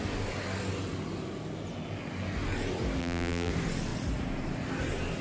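Street traffic: the steady hum of cars and motorbikes going by on a busy road.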